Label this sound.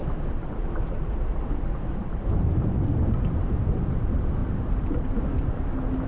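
volcanic eruption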